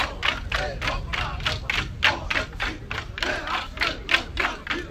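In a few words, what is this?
dance sticks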